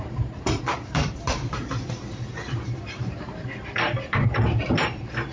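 Light thuds and taps of a small football being nudged and bounced along concrete by a playing dog. A few knocks come early, then a quicker run of them near the end.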